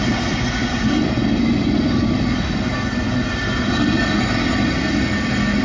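Class 90 electric locomotive moving slowly, a steady running sound with several held whining tones over it.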